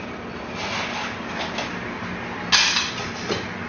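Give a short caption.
Bowls and containers clattering and being set down on a counter as dog food is dished out.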